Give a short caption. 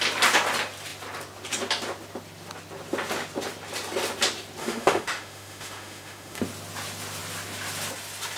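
Close handling noise of a perforated circuit board being fitted and pressed onto a wooden block: irregular scraping, rustling and small clicks of fingers, board and wood.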